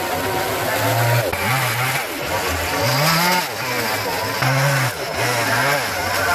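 Two-stroke gas chainsaw cutting into driftwood, its engine revving up and dropping back again and again as the bar goes in and out of the cut.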